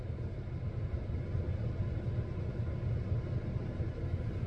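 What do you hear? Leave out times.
Steady low rumble of a car heard from inside the cabin, slowly growing louder.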